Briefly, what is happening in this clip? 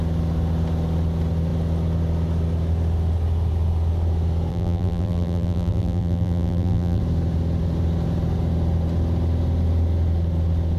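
Piston engine and propeller of a light airplane droning steadily in cruise, heard from inside the cabin.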